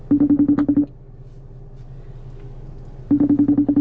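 iPhone FaceTime outgoing-call ringing tone, played through the phone's speaker while the call waits to be answered: two bursts of about eight rapid beeps on one low tone, about three seconds apart.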